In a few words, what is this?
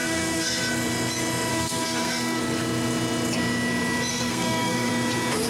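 band saw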